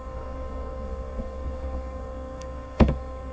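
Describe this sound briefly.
Steady electrical hum in the recording.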